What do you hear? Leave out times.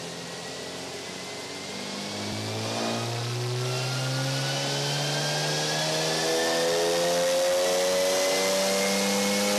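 Stock BMW 335's turbocharged straight-six making a full-throttle pull on a chassis dyno.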